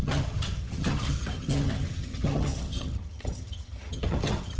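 Footsteps and shuffling on a narrow wooden staircase, a string of uneven low knocks with a quieter gap a little past three seconds.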